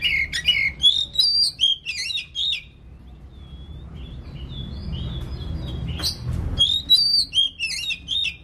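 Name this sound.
magpie-robin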